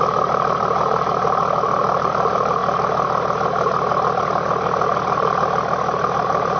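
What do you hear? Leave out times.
Toyota Land Cruiser HDJ81's 4.2-litre 1HD-T turbo-diesel straight-six being remote-started: a brief crank.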